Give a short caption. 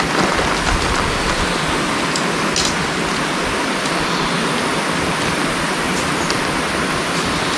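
Tent fabric and poles of a Decathlon Quechua Arpenaz tent being handled during pitching: a few short, louder rustles and knocks as the poles are threaded and the flysheet is moved, over a steady outdoor hiss.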